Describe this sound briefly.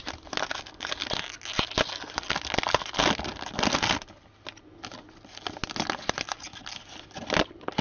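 Crinkling and tearing of the cellophane wrapper on a 2021 Donruss football cello pack as it is torn open.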